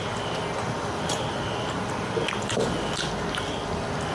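People chewing momos and chowmein, with a few sharp clicks of a spoon against a plate partway through.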